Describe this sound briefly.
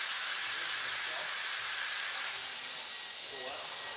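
Torchmate 4x4 CNC plasma table's plasma torch.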